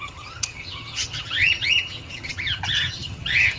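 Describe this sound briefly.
Parakeets chattering: many short squawks and chirps all through, with low rumbling noise coming and going now and then.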